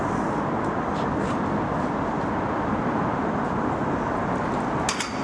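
Skateboard wheels rolling on pavement, a steady rumble, then a few sharp clacks about four and a half seconds in as the board pops and hits the handrail.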